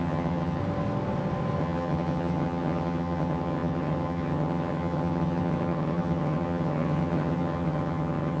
Oostende, Belgique - Shuttle boat
The Oostende harbor is quite big. In aim to help the pedestrian to go on the other side of the city, called Vismijn (literally it means the fish mine), there's a shuttle boat. Recording of the boat on a winter foggy morning, crossing the harbor.